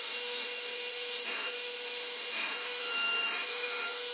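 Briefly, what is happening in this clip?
Jointer-planer running steadily with a motor whine made of several fixed tones.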